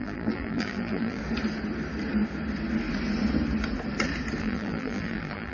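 Ice rink sounds of a pickup hockey game: a steady scraping rumble of skates on the ice, broken by a few sharp clacks of sticks and puck, the loudest about four seconds in.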